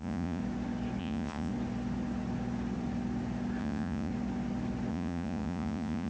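Steady low mechanical hum of room background noise, with one faint click about one and a half seconds in.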